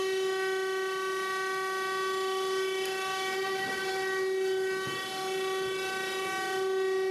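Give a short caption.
Thompson 8CX surface grinder running, its table traversing under the grinding wheel, with a steady, loud whine held at one pitch.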